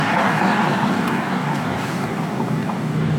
Soundscapes > Urban
Apple Festival Parade warmup vTWO September 13 2025
Parades, I'm sure, number the tens of thousands on this planet every year. Many people enjoy watching parades and even taking part in parades. Here in southern Illinois, every year in the fall the Apple Festival Parade attracts thousands of spectators and is quite popular with young and old. I enjoy the parade. However, being a field recordist, I'm also fascinated by the staging areas, where the bands begin their warmups and "practice their chops". Similar to pulling back the curtain in the Wizard of Oz to see the wizard making the sounds. This recording, I did, in a similar setting. I was about five blocks from the main street where the actual parade route is, watching the big school buses, and charter buses, stop and let the marching bands off where they could warm up. Towards the very end of this recording, you will hear -- in the distance -- the sirens of the police cars and fire engines, kicking off this year's Apple Festival Parade.
Marching-Band, Outdoors, Parade, Parade-Warm-up